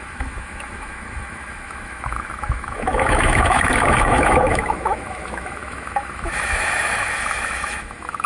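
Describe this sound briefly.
Scuba diver breathing through a regulator underwater.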